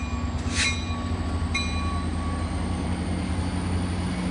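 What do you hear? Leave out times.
Caltrain EMD F40PH diesel locomotive pulling a passenger train into the station, its engine drone and the rolling train growing steadily louder as it draws alongside.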